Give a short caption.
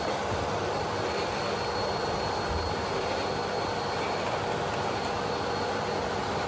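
Bosch BGS21X320 bagless canister vacuum cleaner running steadily: a rush of air with a faint high whine as its floor nozzle is worked over a hard floor.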